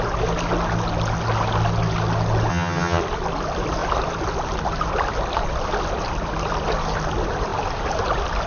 Joneliškės, Lithuania - winter crystal river
winter crystal river
Utenos apskritis, Lietuva, 12 January